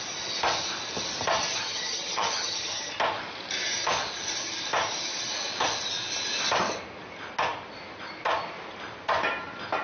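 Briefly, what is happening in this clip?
Hammer striking a drift to drive a ball bearing into the cast gearbox housing of an oil expeller.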